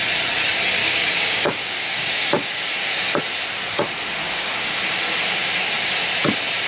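A large curved cleaver chopping raw chicken on a wooden chopping block: about six sharp chops at uneven intervals over a steady background noise.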